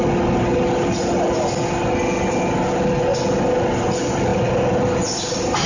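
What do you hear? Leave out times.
An 8-tonne hydraulic open-die forging hammer running: its hydraulic system gives a steady multi-tone hum.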